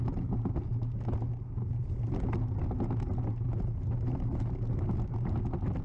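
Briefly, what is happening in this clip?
Mountain bike descending a rocky dirt singletrack at speed: a steady low rumble of wind and rolling tyres, with constant small knocks and clatter from the bike over stones.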